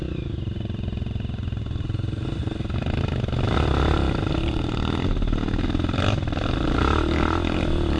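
Dirt bike engines running under load on a steep rocky trail climb, getting louder about three or three and a half seconds in, with a few sharp knocks.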